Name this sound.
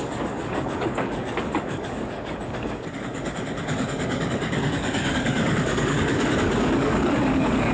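train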